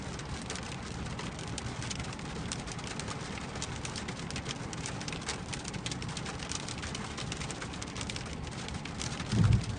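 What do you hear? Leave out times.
Small hail mixed with rain striking a car's windshield and roof, heard from inside the cabin: a dense, steady patter of fine ticks.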